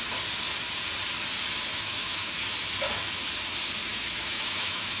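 Seasoned oxtail browning in a little oil in a stainless steel frying pan, sizzling steadily, with a couple of faint clicks about three seconds in and near the end.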